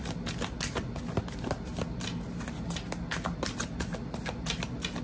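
A deck of stiff, glossy tarot cards being hand-shuffled overhand: a rapid, irregular run of card clicks and slaps as packets of cards are dropped from one hand onto the other.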